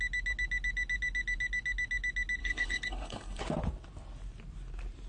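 LOMVUM DM6S multimeter's non-contact voltage (NCV) alarm beeping rapidly, about eight high beeps a second, as it senses AC voltage, then stopping about three seconds in. A brief knock follows a moment later.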